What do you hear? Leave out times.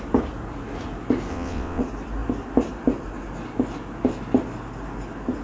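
Marker pen writing on a whiteboard: a run of short, irregular strokes and taps as letters are written.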